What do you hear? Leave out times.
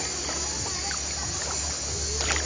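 River swimming-hole ambience: water splashing and lapping, with faint distant voices, over a steady low rumble.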